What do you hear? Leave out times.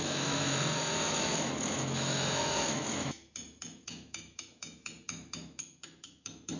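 Bench polisher running.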